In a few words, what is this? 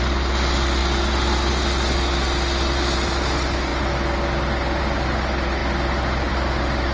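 diesel engine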